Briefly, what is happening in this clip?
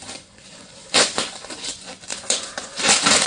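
A taped cardboard parcel being cut and torn open.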